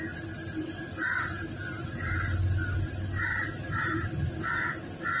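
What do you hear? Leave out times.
A crow cawing faintly, about eight short caws in a row, over a steady low hiss.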